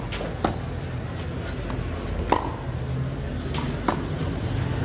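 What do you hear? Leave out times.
Tennis ball struck by racquets in a baseline rally.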